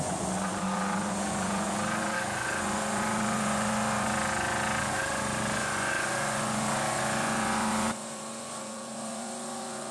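Turbocharged race car engine held at steady high revs through a burnout, with a heavy wash of tyre noise over it; the sound drops suddenly about eight seconds in, the engine still running.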